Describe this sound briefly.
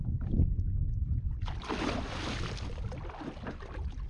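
Wind rumbling on the microphone, with bursts of splashing as a hooked fish thrashes at the surface beside a wooden boat.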